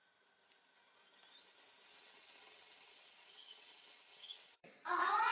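Stovetop kettle whistling at the boil: a high whistle comes in about a second in, rises in pitch, then holds steady before cutting off suddenly. Children's voices shouting follow near the end.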